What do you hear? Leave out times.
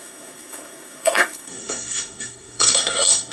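An electric belt grinder runs with a small metal plate held against the belt, a steady motor sound with a hiss of grinding.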